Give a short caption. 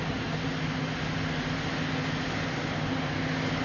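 Steady low drone of a river boat's diesel engine, with two steady hum tones running throughout.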